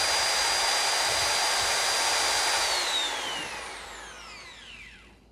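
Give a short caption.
DCK KQU160 electric mixer running unloaded with a bare spindle: a loud, steady high motor whine with gear noise.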